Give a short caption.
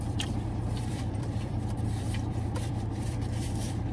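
Steady low hum of a parked car, heard from inside the cabin, with a few faint clicks from chewing and a napkin being handled.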